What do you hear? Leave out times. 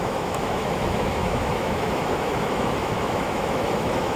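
Wind buffeting the microphone: a steady, rumbling rush of noise.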